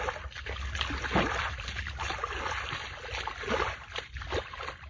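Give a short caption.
Bare feet squelching and splashing through shallow muddy water: irregular steps and small sloshes, over a steady low rumble.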